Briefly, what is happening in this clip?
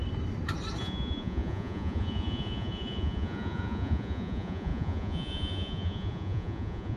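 Steady rumble of road traffic.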